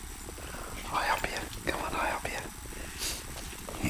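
A person whispering: a few short, soft, breathy phrases with no full voice.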